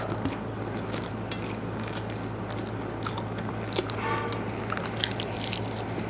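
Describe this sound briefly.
Close-miked person chewing and biting food, with many small crunches and mouth clicks scattered throughout, over a steady low hum.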